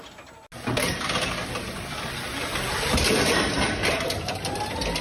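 Forklift running as it drives, with a whine rising in pitch over the last couple of seconds. The sound drops out briefly just under a second in.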